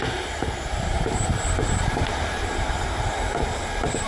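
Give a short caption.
Insects chirping in quick groups of high pips, with scattered sharp clicks over a faint low rumble.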